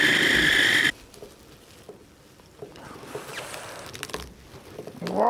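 Electric mini food chopper running at full speed with a steady whine as it chops onion, peppers and garlic, cutting off suddenly about half a second in. Then faint rustling of parsley and its plastic bag, and a short pitched vocal sound near the end.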